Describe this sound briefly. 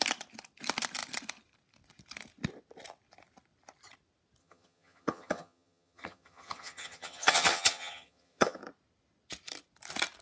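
Plastic wrapper being torn and peeled off a plastic surprise egg, crinkling in irregular bursts with short pauses.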